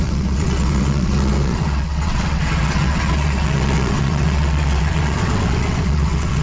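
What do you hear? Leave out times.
Twin-turbo LS V8 in a swapped Mustang idling steadily.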